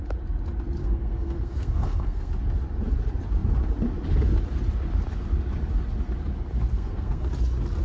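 Jeep driving slowly over a rough dirt trail: a steady low engine and drivetrain rumble with scattered knocks and rattles, which the driver puts down to the wooden bed platform sliding around in the back.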